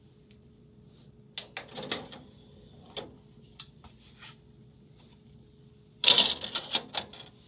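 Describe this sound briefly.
Scattered clicks and clunks of a DVD being handled and loaded into an Insignia TV-DVD combo's disc tray.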